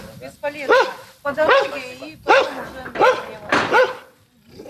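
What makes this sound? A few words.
dog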